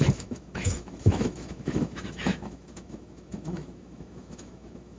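A Chihuahua and a mini husky play-wrestling: a run of short, irregular dog play sounds and scuffles, with a sharp click about a second in. The sounds are busiest in the first three seconds and then quieter.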